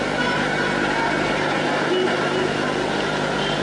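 A pause in a live recitation: steady hiss and hum from an old recording, with a faint murmur of voices from the listeners.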